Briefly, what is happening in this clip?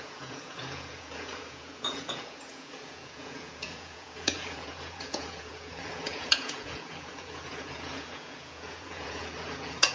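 A hand mixes thick batter in a stainless steel bowl.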